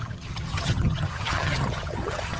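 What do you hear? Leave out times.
Footsteps wading through shallow marsh water, irregular sloshing and splashing, over a steady low wind rumble on the microphone.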